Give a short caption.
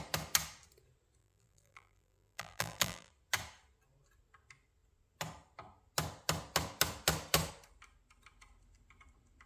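A pin being tapped into the boom cylinder mount of an IMC Demag AC700 model crane.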